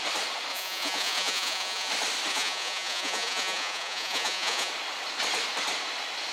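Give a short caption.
Container freight train of sixteen wagons rolling past, its wheels clattering over the rail joints in a dense, steady rattle.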